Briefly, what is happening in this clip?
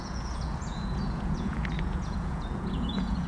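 Footsteps on a gravel woodland path, with several small birds singing short high chirps and trills overhead.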